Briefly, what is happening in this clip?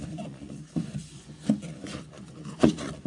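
Silicone mold being pulled and peeled off a cured resin jar, slick with rubbing alcohol.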